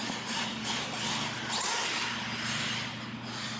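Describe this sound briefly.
R/C monster truck's electric motor whining, rising and falling in pitch as the truck speeds up and slows. There are a few short knocks, and a steady low hum runs underneath.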